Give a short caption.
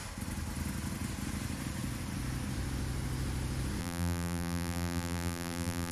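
2008 Aprilia Tuono Factory's 1000 cc V-twin engine running just after a start.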